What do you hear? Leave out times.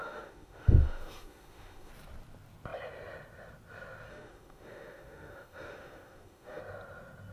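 A man breathing hard and gasping, winded from the exertion of bowing a bow drill to make an ember.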